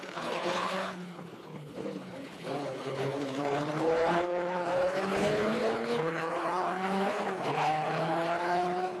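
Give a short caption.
Historic rally car engines revving hard under acceleration, the pitch climbing through each gear and dropping back at every change.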